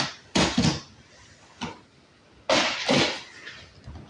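Tarot cards being laid down and shuffled about on a wooden table: a few short slaps and taps, mostly in pairs, with small ticks near the end.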